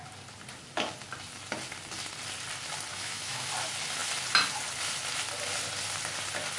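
Onions with ginger and garlic paste sizzling in hot oil in a non-stick frying pan as a plastic spatula stirs them. The sizzle grows louder about one and a half seconds in, and the spatula knocks against the pan three times.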